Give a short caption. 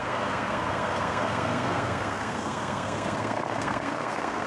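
City street traffic at an intersection: a steady hum of passing cars.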